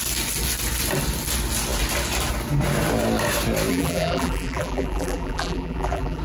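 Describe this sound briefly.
Rustling and crinkling of a trading-card box's paper and pack wrapping being handled.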